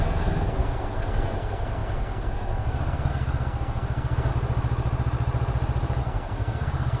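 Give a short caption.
Motorcycle engine running at low speed on a dirt lane, its note stepping up and down as the throttle opens and closes.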